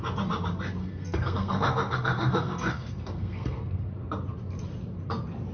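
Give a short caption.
Rottweiler panting hard during rough play, its metal chain collar jingling now and then.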